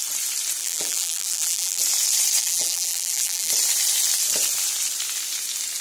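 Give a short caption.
Diced pork fat (salo) sizzling in a frying pan as it begins to render: a steady hiss that swells and eases.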